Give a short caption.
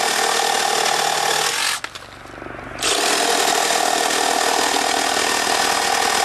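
Makita DJR187 18V brushless cordless reciprocating saw cutting through a thick wooden beam.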